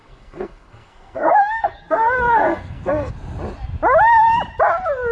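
German shepherd-type dog barking excitedly at a man agitating it: about five long, arching barks, the first starting just over a second in, with a low rumble under them.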